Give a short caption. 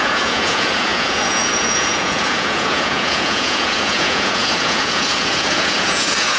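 Container freight train rolling past.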